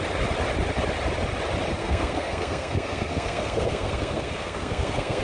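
Strong wind buffeting the microphone, a heavy, unsteady low rumble, over the wash of ocean surf.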